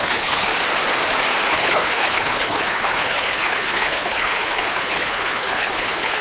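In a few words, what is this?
applause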